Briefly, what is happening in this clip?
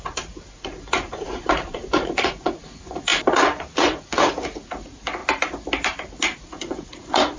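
Screwdriver backing screws out of the plastic base of a Marantz TT 451 turntable: irregular small clicks and ticks of the driver tip, screws and case, with a few louder clacks.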